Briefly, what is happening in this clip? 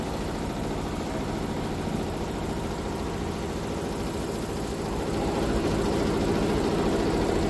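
Multi-head computerized embroidery machine running, its heads stitching with a steady mechanical hum.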